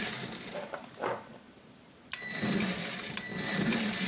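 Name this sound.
electric motor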